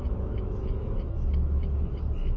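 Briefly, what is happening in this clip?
Steady low road and engine rumble heard from inside a moving car.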